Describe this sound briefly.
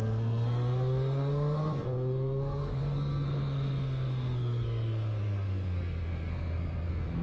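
Triumph Street Triple S 660's three-cylinder engine under way, heard from the rider's seat. Its pitch climbs as it accelerates and drops away as it slows, with quick steps in pitch at gear changes, under a steady rush of wind noise.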